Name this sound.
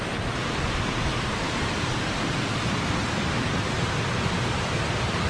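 waterfall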